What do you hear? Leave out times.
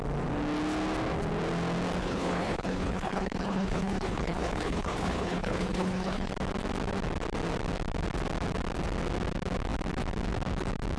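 Skip Barber race car engine running hard at race speed, very loud throughout, its pitch stepping up and down several times as the driver shifts gears and lifts for corners.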